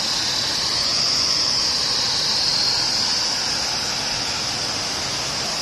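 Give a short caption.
Steady rushing of a river running close by, with a high, even hiss laid over it.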